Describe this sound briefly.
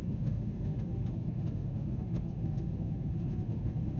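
Steady low cabin rumble of a Boeing 777-300ER in flight, the noise of its GE90 engines and the airflow over the fuselage heard from a window seat, with a faint steady whine riding above it.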